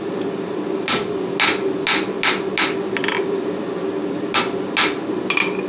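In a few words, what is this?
blacksmith hammer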